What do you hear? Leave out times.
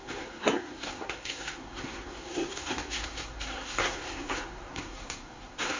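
Clear plastic film crinkling and rustling as it is spread and smoothed by hand over slices of meat on a wooden board. There are scattered sharper crackles.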